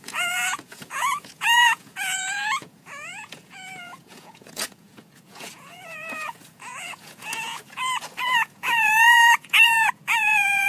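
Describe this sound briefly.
Six-week-old French bulldog puppies whining and yipping as they play: runs of short, high-pitched calls that rise and fall in pitch, coming in three spells with quieter gaps between.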